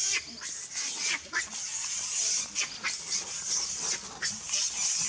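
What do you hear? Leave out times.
Macaques making short grunts and squeaks in the trees, over a steady high hiss.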